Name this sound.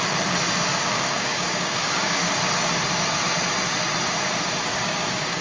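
wind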